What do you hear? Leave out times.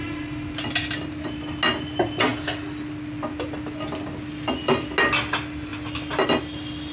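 A spatula clinking and scraping against a non-stick frying pan as it stirs the oil.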